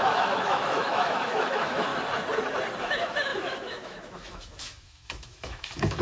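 Studio audience laughing, dying away over about four seconds, followed by a few sharp clicks and knocks near the end.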